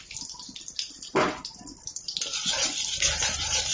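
Ghee melting in a hot kadhai: scattered faint crackles at first, then a steady sizzle that sets in about two and a half seconds in. A single sharp knock about one and a half seconds in.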